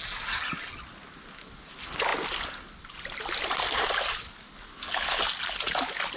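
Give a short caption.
Spinning reel whirring in bursts as line is cranked in.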